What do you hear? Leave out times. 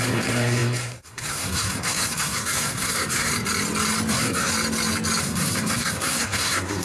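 Manual chain hoist being worked by its hand chain: the chain runs clattering through the hoist with rapid, even clicking as a heavy truck tyre is lifted on its chains.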